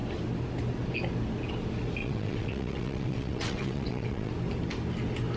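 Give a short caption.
Close-up chewing and wet mouth sounds from a person eating a ranch-soaked chicken bacon sandwich on a ciabatta bun: small soft clicks over a steady low hum.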